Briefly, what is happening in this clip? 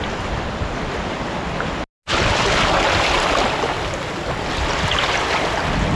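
Sea water washing and lapping over lava rocks along the shoreline, an even splashing hiss with small trickles and drips.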